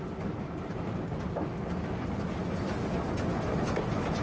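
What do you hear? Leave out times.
A 2 ft 6 in narrow gauge train, Garratt steam locomotive G42 and its carriages, passing close by with its wheels clattering over the rail joints.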